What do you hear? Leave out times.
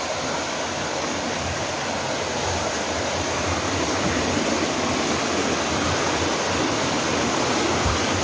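Shallow creek water running over rocks, a steady rushing hiss that grows gradually louder.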